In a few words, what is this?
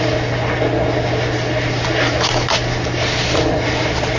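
playing cards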